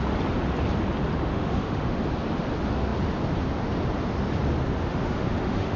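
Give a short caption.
Steady wash of ocean surf breaking on the beach, with wind buffeting the microphone in a low rumble.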